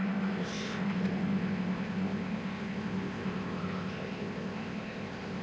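Steady mechanical hum of a ventilation fan: one strong low tone over an even hiss, unchanging throughout.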